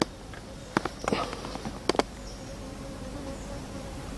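Steady buzzing of an insect, with a few short sharp clicks near the start, about a second in and about two seconds in.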